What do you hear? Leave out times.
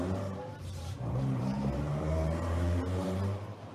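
A motor engine running.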